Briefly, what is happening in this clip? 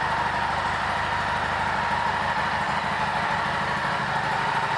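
2015 Harley-Davidson Street 500's liquid-cooled V-twin being started: a few clicks and a faint hum.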